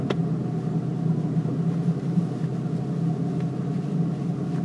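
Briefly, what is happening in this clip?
Car engine idling steadily, heard from inside the cabin as a low, even hum.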